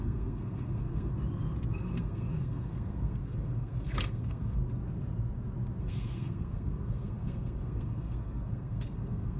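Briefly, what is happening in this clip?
Steady low rumble of a car driving, heard from inside the cabin.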